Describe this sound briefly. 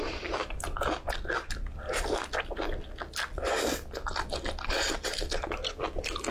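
Close-up mouth sounds of a person biting and chewing tomato and whole shrimp topped with green fish roe: dense, irregular crunching and crackling throughout, over a steady low hum.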